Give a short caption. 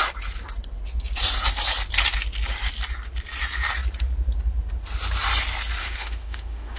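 Metal spoon scraping and scooping juicy watermelon flesh out of a halved melon.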